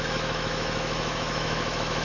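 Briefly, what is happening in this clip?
Diesel engine of an old excavator running steadily at a constant speed.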